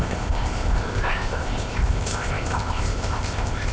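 Footsteps on a paved street in a regular walking rhythm, over a steady low rumble of street noise, with indistinct voices nearby.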